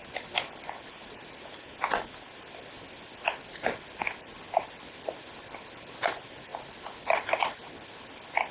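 Metal spoon scraping very thick soup out of a plastic tub into a metal camping pot: a scatter of short scrapes, clicks and taps at irregular intervals.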